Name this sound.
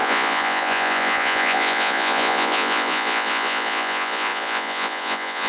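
stationary engine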